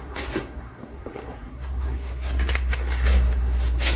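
Rustling and crinkling of hands rummaging in a handbag among wrapped sweets, with many small clicks that grow busier in the second half, over a steady low hum.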